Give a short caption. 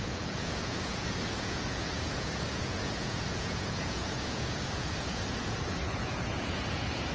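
Wide, multi-tiered waterfall pouring over rock ledges into a pool: a steady, even rush of falling water.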